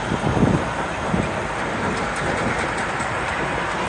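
Road traffic noise from tractor-trailer trucks driving past close by in the next lane: a steady noise of engines and tyres.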